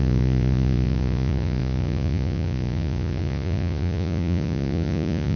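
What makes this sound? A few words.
engine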